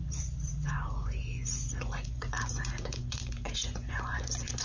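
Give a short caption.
Soft whispering with scattered sharp clicks and taps as long fingernails handle a plastic dropper bottle of serum. A faint steady low hum lies underneath.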